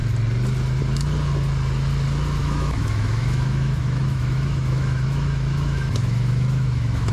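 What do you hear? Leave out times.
Polaris Scrambler ATV's parallel-twin engine running at low trail speed, its pitch rising and falling with the throttle.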